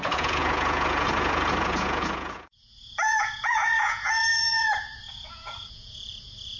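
A rooster crows once over a steady high chirring of crickets that carries on after the crow. Before it, a steady rushing noise with a low rumble runs for about three seconds and cuts off suddenly.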